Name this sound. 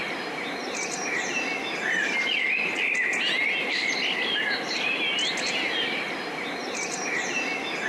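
birds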